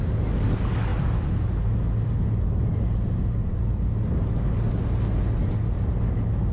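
Steady low drone of a small boat's engine under way, with wind buffeting the microphone and water rushing past the hull. A brief rush of hiss swells about half a second in.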